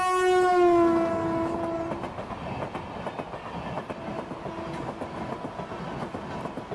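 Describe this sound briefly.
A WAP7 electric locomotive's horn sounds as the express approaches at speed, its pitch dropping as the locomotive passes.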